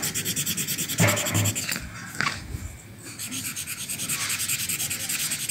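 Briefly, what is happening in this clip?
Paper blending stump rubbing charcoal and graphite into drawing paper in quick back-and-forth strokes.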